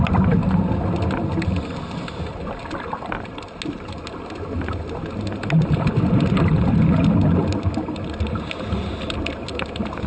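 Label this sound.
scuba bubbles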